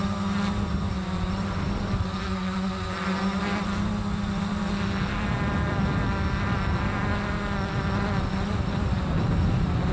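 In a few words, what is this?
quadcopter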